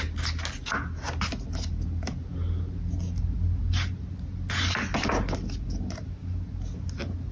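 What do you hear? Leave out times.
Pages of a paperback book being handled and turned by hand.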